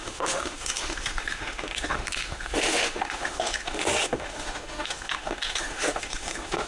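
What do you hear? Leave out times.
Close-up eating sounds of braised chicken feet being bitten and chewed: wet bites and chewing with small crunches of the feet's cartilage, as irregular clicks with a few louder bites along the way.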